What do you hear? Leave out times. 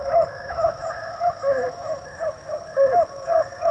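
A pack of beagles baying continuously, many overlapping calls, as the hounds run a rabbit's scent trail.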